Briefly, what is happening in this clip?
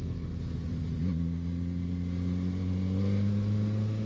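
Suzuki GSX-S1000F's inline-four engine heard from the saddle while riding, its note falling as the throttle is rolled off and climbing again as it opens up, several times over.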